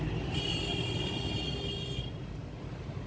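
Street traffic noise, a steady low rumble with hiss, mixed with wind on the microphone. A high thin tone sounds for about two seconds from about half a second in.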